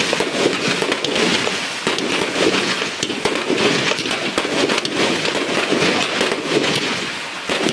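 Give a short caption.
Espada palm display box, a compound firework cake, firing continuously: a dense stream of launch thumps, bursts and crackling.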